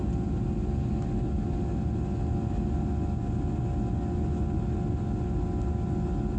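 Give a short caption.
Boeing 737's CFM56 turbofan engines heard from inside the cabin over the wing during the takeoff roll.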